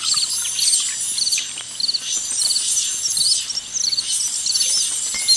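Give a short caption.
Several small birds chirping and singing together, with quick, high, repeated notes overlapping one another.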